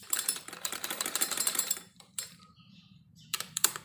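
Domestic sewing machine stitching in a fast run of needle strokes for about a second and a half, then stopping, with a few separate clicks after.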